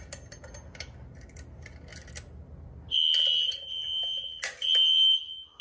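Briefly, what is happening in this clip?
A few small clicks from the fire alarm pull station being worked.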